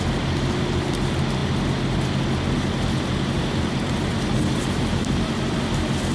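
Steady low rumble of an idling vehicle engine, with an even hum that does not change.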